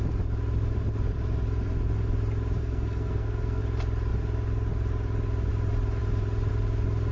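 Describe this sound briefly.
Steady rumble of wind and road noise picked up by a camera on a racing bicycle's handlebars as it rides in a pack on wet pavement, with tyre hiss and drivetrain whir.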